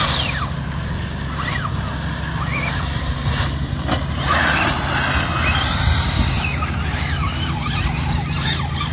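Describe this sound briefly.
HSP radio-controlled rally car driving and sliding on sand: its motor whines up and down in pitch with the throttle, over the hiss of its tyres scrabbling through the sand. A steady low hum runs underneath.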